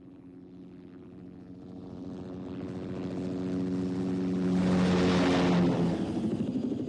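Helicopter engine and rotors growing steadily louder as it closes in, peaking about four and a half to five and a half seconds in with a broad rush of noise, then easing off.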